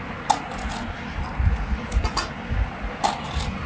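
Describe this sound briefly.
A knife slicing small brinjals into thin rounds held in the hand, with a few short sharp clicks as the blade cuts through and slices drop onto a steel plate.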